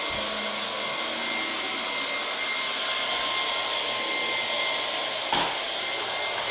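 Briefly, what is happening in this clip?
Cordless stick vacuum cleaner switched on and running steadily with a high whine while sucking at a toilet bowl.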